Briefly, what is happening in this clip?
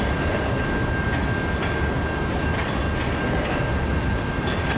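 Canadian Pacific freight train rolling past at close range, its cars clattering over the rails. A steady high-pitched squeal runs throughout.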